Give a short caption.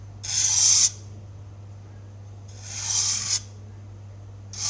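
Knife cutting a raw sweet potato on a wooden chopping block.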